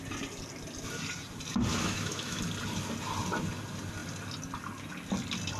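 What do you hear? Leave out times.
Kitchen tap running into a stainless steel sink while a saucepan is rinsed and scrubbed with a sponge.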